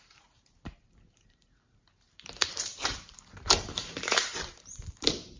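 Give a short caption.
Hands squeezing and stretching a large lump of slime.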